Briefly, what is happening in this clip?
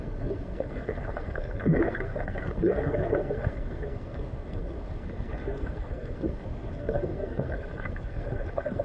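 Water heard through a submerged camera.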